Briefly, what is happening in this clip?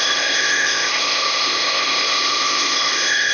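Belt grinder running steadily with a whine over a hiss, as the curved metal D-shaped guard of a bowie knife is ground against the abrasive belt.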